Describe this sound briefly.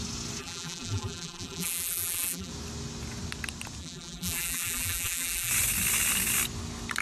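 Aerosol spray paint can hissing in repeated bursts as it coats the tumbler.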